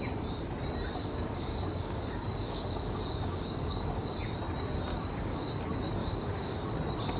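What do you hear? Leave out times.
Insects, likely crickets, chirring in a steady high trill throughout, with a few short bird chirps scattered through it.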